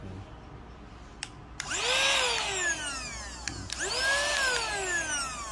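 Battery-powered handheld mini vacuum cleaner switched on briefly twice, each time with a click of the switch, its motor whining up to speed and then winding down in pitch as it is switched off.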